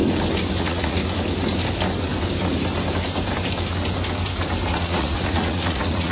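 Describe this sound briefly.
Steady heavy rain falling.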